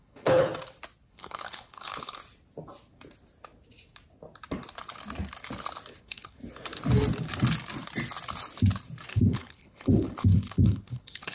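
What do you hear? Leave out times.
Parchment paper crinkling and rustling in a baking pan as hands move and arrange unbaked cinnamon rolls, in irregular bursts.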